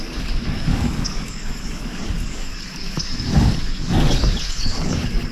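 Riverside ambience: a steady high insect drone with a few bird chirps past the middle, over several low swishing surges of water or kayak movement.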